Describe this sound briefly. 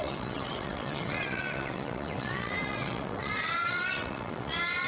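A crow cawing repeatedly.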